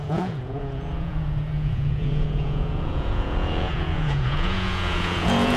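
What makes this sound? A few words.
rally car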